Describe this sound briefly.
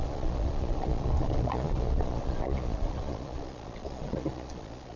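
Pickup truck driving slowly along a gravel dirt track.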